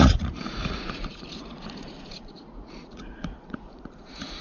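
Handling noise: a knock and rumble at the start, then faint scraping and rustling with a few light clicks.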